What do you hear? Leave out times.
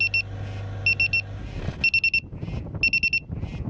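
Tocsin 3 carbon monoxide detector sounding its alarm.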